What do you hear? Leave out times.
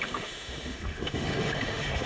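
Scuba diver breathing underwater through a regulator.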